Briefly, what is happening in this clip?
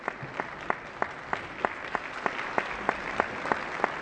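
Audience applauding in a hall.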